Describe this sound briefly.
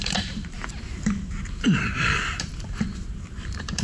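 Hydraulic hand pump being worked to close a hydraulic cable crimper on a lug for 35 mm² battery cable: light clicks and clacks.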